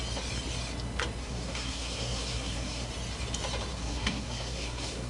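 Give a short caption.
Wire whisk stirring gravy in a stainless steel saucepan, giving faint, scattered light clicks and scrapes of metal on metal over a steady low hum.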